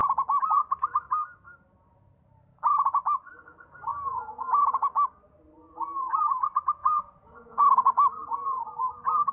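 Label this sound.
dove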